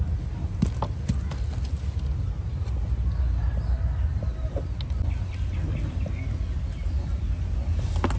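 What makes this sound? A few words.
plastic pot handling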